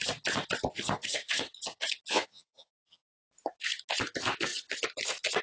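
A tarot deck being shuffled by hand: quick runs of short card-on-card flicks and slaps, broken by a pause of about a second midway.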